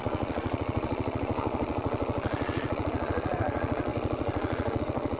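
Kawasaki KLR650's single-cylinder engine idling steadily, an even beat of about a dozen firing pulses a second.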